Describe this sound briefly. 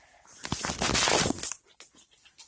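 Plastic blister packaging crinkling and rustling in irregular stretches as it is handled and worked open.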